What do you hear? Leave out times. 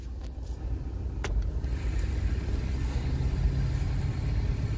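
Steady low rumble of a car driving, heard from inside the cabin.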